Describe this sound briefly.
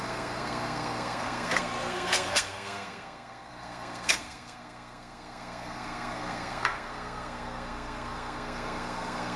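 Laser cutter running: a steady mechanical hum of its fans and pumps.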